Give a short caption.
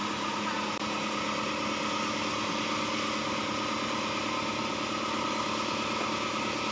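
Diesel engine driving a band sawmill, running steadily at a constant speed, while the band saw blade runs through blocks of hard acacia wood fed by hand.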